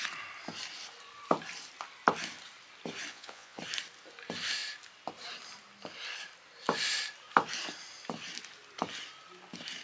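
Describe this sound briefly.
Flat wooden paddle stirring and beating thick millet dhido in a two-handled iron pan.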